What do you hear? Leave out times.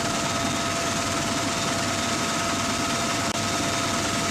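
Military helicopter running steadily: a dense rush of engine and rotor noise with a constant high whine on top.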